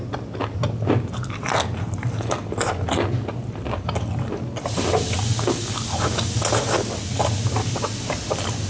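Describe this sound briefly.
Close-miked eating of a fried samosa: many irregular crunchy bites and chewing sounds.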